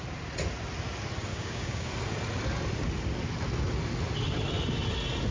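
Road traffic on a city street: a steady rumble of passing motor vehicles that grows slowly louder. There is a single click about half a second in and a short high tone about four and a half seconds in.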